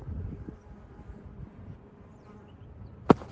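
A march fly buzzing close by, cut off abruptly a moment in, followed by a quiet stretch with faint buzzing and one sharp click near the end.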